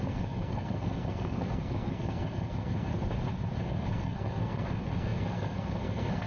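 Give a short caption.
Moving train running steadily: a continuous low rumble of wheels on rails.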